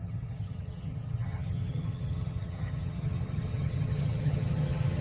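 Class 68 diesel-electric locomotive approaching at the head of a freight train, its Caterpillar V16 diesel engine running with a low, fast pulse that grows steadily louder as it nears.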